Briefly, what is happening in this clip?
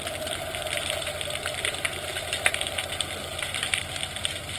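Underwater sound picked up by a video camera in its housing hanging below a fishing float: a steady low hum under a faint hiss, with many small clicks and ticks scattered through it and a few sharper ones.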